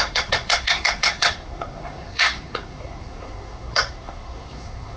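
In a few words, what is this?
parakeet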